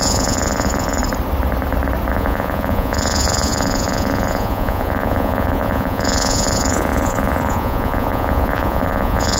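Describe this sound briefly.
Sleeping cat snoring faintly.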